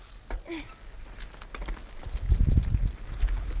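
Mountain bike rolling down a dry dirt trail: scattered clicks and rattles from the bike, then from about halfway a heavy low rumble of wind and tyre noise on the helmet-mounted camera as speed builds.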